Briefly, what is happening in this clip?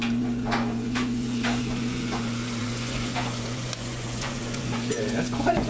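Liquid nitrogen poured from a dewar into a cup, boiling off with a sizzling hiss and many small crackles, over a steady low hum.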